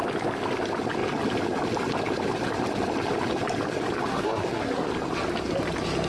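Large pot of chicken karahi boiling hard in the juices released by the chicken and tomatoes, a steady dense bubbling and popping as that liquid cooks down.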